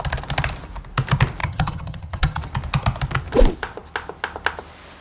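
Fast typing on the Samsung Galaxy Book4 Pro 14 laptop keyboard, a quick run of soft key clicks. A single thud a little before three and a half seconds in, then a few sparser clicks of the mechanical (non-haptic) touchpad being pressed.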